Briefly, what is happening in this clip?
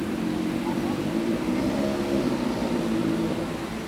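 Street traffic.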